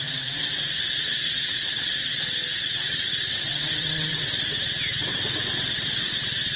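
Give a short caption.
Steady, high-pitched buzzing drone of an insect chorus, unbroken and even in level throughout.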